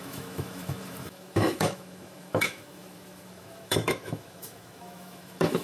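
Plates and bowls being set down on a wooden table: about half a dozen sharp clinks and knocks, starting about a second in.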